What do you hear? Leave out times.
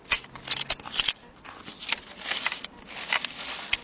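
Irregular scrapes, knocks and rustling clicks of parts being handled and moved about on a table: loose screws, a handle and a wooden sewing-machine base being picked up and shifted. The bursts come unevenly, some sharp and loud, with short quiet gaps between.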